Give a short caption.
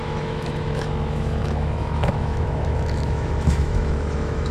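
A boat's motor running steadily with a low hum, with scattered light clicks and knocks.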